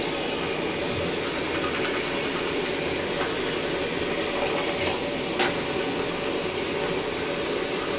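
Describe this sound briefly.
Bathroom sink tap running steadily.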